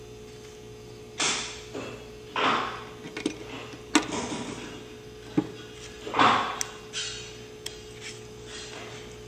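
Clicks, knocks and rustles from working a Maier-Hancock 16mm hot splicer by hand: its clamps being released and the freshly cemented film being handled. These come as about eight separate short sounds over a steady faint hum.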